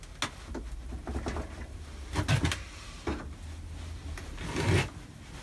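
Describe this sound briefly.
Metal parts of a Myford lathe's top slide and tool holder being handled: an irregular run of clicks, knocks and scrapes of metal on metal as a square tool holder is set onto the slide.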